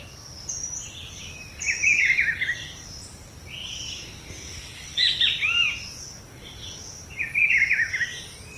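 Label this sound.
bird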